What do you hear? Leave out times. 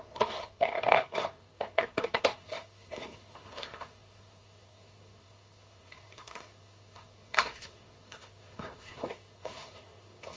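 Scissors cutting through white cardstock.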